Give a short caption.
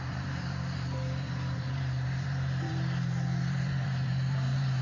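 Boeing 787 airliner and its pushback tug on the move: a steady drone with a strong low hum and a thin high whine above it, growing slightly louder.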